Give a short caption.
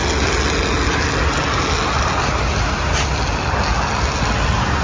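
Steady outdoor background noise, a low rumble with an even hiss and no distinct events.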